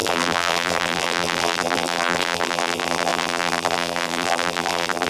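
Water splashing and churning as a person swims through a pool.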